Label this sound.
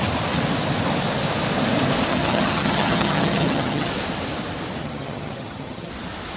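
ocean waves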